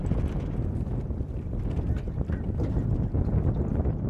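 Wind buffeting an outdoor microphone: a steady, low, fluctuating rumble.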